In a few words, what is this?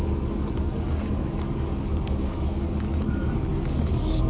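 bus engine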